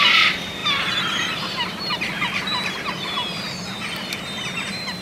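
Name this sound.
gulls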